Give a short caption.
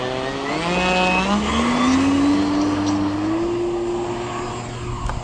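Radio-controlled model Cessna 208 Grand Caravan's motor and propeller throttling up for the takeoff roll.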